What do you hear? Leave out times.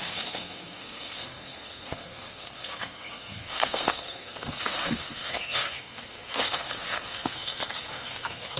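Footsteps and rustling through cassava plants, with four sharp snaps among the woody stalks, over a steady high-pitched drone of insects.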